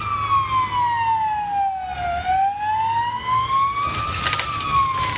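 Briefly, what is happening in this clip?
Ambulance siren on a slow wail, heard from inside the vehicle.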